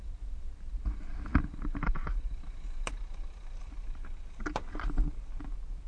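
An SUV rolling slowly past on a dirt forest track, a low steady rumble with sharp crackles as twigs and grit crunch under its tyres, the loudest about one to five seconds in.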